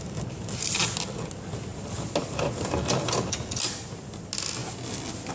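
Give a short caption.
Screws being undone with a nut driver and screwdriver from the steel mounting brackets of a cassette air-conditioner indoor unit: irregular light metallic clicks, clinks and scrapes.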